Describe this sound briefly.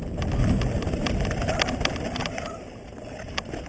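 Mountain bike descending a rocky dirt singletrack: tyres rolling and crunching over dirt and loose stones, with the bike rattling and clattering over bumps in a dense run of knocks, louder in stretches.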